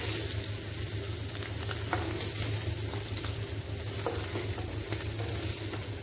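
Masala-coated prawns sizzling in shallow oil in a nonstick frying pan, with a few sharp clicks of a spoon against the pan as the fried pieces are lifted out.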